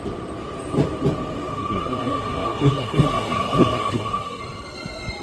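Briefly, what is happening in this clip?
A JR Kyushu 885 series limited express electric train running along the platform: a rolling rumble with paired clunks of its wheels over rail joints, and a steady whine.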